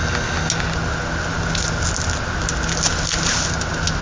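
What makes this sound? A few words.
lamp ballast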